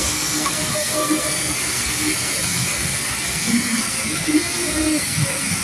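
Multi-jet park water fountain spraying into its pool: a steady hiss of falling water.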